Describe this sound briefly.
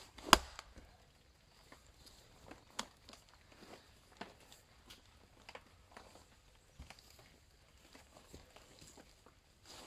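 Hatchet blows splitting a small log on a wooden chopping block.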